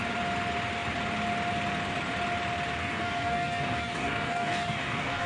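Steady road-traffic noise with a continuous high-pitched hum running through it.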